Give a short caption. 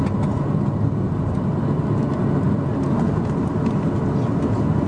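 Steady cabin rumble inside a Boeing 737-800 rolling along the runway after landing: its CFM56-7B engines and its wheels on the runway surface, with faint clicks and rattles over it.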